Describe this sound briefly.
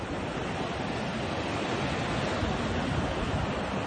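Ocean surf breaking and washing in the shallows, a steady rushing with wind buffeting the microphone.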